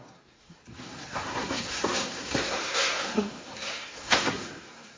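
Plastic wrapping rustling and crinkling as loose car parts are handled, with a sharp clatter about four seconds in.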